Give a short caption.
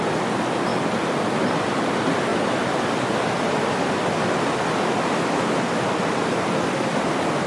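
Rushing water, a steady even hiss with no breaks.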